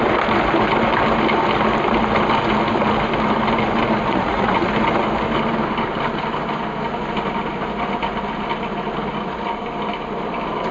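Countertop food processor running steadily, its blade chopping frozen banana chunks, dates and carob powder into a coarse mix. The sound grows gradually quieter as the frozen mix stops circulating around the blade, the sign that it must be pressed back down into the blades.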